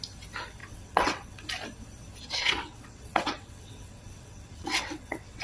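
Spoon stirring thick flour batter in a bowl: faint, irregular short scrapes and knocks, about a dozen strokes.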